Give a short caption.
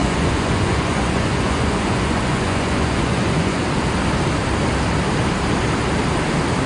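Fast-flowing river rushing over boulders and shallow rapids: a steady, even rush of water that never lets up.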